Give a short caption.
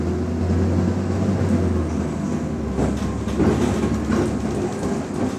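Cabin of a BredaMenarinibus Monocar 231 natural-gas city bus under way: a steady engine drone with road and body noise, the engine note shifting a couple of times.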